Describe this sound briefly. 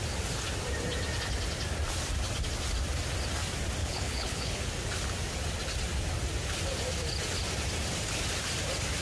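Outdoor rural ambience: a steady low rumble with a few faint, short high chirps scattered through it.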